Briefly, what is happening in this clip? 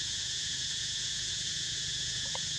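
Loud, steady insect chorus: a continuous high-pitched drone of many insects, unchanging throughout.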